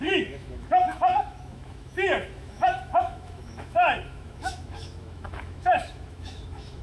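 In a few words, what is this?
vocal call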